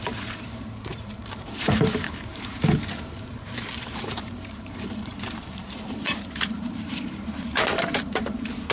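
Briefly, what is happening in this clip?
Gloved hands handling stones and firewood on dry, stony ground: rustling and footsteps in dry grass, broken by a few sharp knocks of wood and stone.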